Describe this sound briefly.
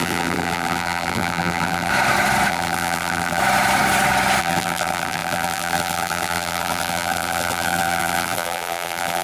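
New Holland 7840 tractor's diesel engine running steadily under load while pulling a disc harrow through dry soil.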